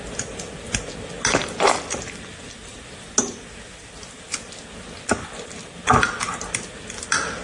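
Metal fork mashing avocado in a bowl: soft, sparse mashing with irregular light clicks of the fork tines against the bowl, the sharpest about five and a half seconds in.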